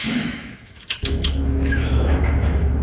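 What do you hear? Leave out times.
Scattered small clicks and a brief scrape from hand tools and metal parts being worked by hand, a tap wrench and bolts on a milling machine's cast-iron saddle.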